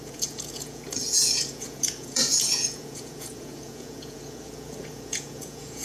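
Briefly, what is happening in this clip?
A person slurping and chewing hot, wide chow fun rice noodles, with wet mouth sounds in a few spells.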